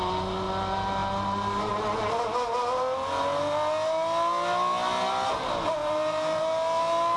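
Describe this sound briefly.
Maserati MC12 Corsa's V12 engine at full racing revs, heard from inside the cockpit, its pitch climbing through the gears.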